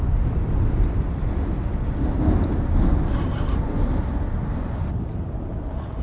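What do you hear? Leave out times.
Wind buffeting the microphone over the clicking and whirring of a fishing reel's mechanism as a hooked fish is played on a bent rod.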